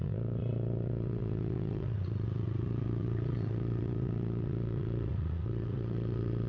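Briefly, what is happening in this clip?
Yamaha XSR155's single-cylinder four-stroke engine through an aftermarket Akrapovic-replica exhaust, ridden under way.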